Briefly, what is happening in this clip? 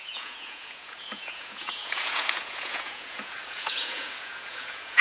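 Wild turkey gobbler gobbling.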